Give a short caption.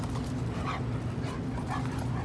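Two dogs play-fighting and tugging on a leash, giving many short vocal sounds in quick succession, over a steady low hum.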